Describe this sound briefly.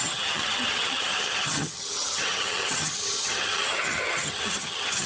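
Vacuum cleaner running steadily, its suction hiss coming through the hose nozzle, with many short knocks and rubbing noises as the nozzle is gripped and pressed against fur.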